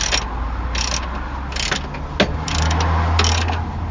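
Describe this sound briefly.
Hand ratchet and socket tightening a bolt on a VW Golf Mk4 lower suspension arm, the ratchet's pawl clicking on each back-stroke.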